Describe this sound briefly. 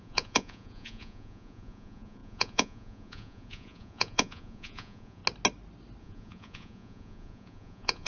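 Computer keyboard and mouse clicks.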